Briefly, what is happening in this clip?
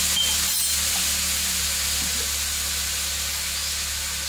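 Pork and potatoes frying in hot oil in a metal wok.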